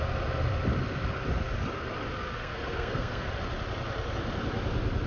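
Yamaha motorcycle engine running as the bike rides slowly, heard from the rider's position, with wind rushing over the microphone.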